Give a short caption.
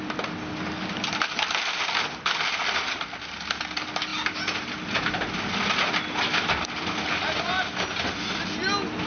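Peterbilt 520 McNeilus rear-loader garbage truck running with a steady hum while wooden pallets in its hopper crack and splinter as they are crushed.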